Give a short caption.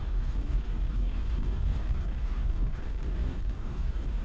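Car driving: a loud, steady, deep road-and-engine rumble.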